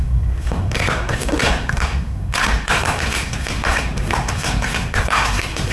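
A deck of tarot cards being shuffled by hand: a run of quick, irregular papery riffles and slides, a few to a second.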